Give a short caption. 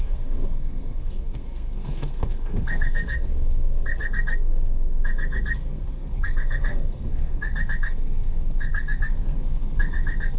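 Car engine idling as a steady low rumble.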